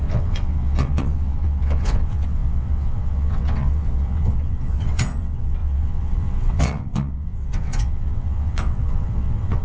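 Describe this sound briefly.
Steel door-handle latches on a shipping container's locking bars clanking and clicking as they are worked by hand.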